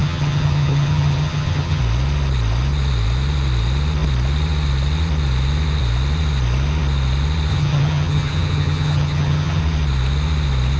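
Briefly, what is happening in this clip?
LMTV truck's diesel engine running steadily at a raised idle of about 1100 RPM, driving the air compressor while the central tire inflation system refills the tires.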